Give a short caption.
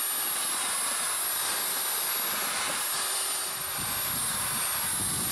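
Electric drill with a paddle mixer running steadily at speed, stirring Thermix chimney insulation mix with water in a plastic tub.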